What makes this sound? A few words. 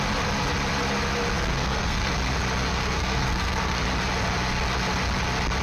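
motorcycle engine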